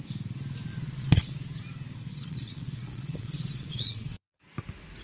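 One sharp thud of a football being kicked about a second in, over faint bird chirps and a steady low outdoor rumble. The sound drops out for a moment near the end.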